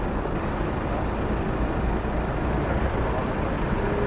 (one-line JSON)
{"title": "Berlin: Vermessungspunkt Friedelstraße / Maybachufer - Klangvermessung Kreuzkölln ::: 19.12.2011 ::: 19:06", "date": "2011-12-19 19:06:00", "latitude": "52.49", "longitude": "13.43", "altitude": "39", "timezone": "Europe/Berlin"}